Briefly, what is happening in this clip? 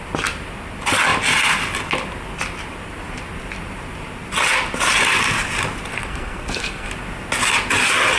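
Hands scooping and pressing dry potting soil into a plastic pot, heard as irregular bursts of rustling and scraping.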